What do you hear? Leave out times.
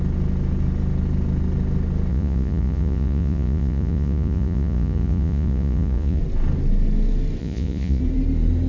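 Diesel engine of London bus 36656, heard from inside the saloon: it idles steadily.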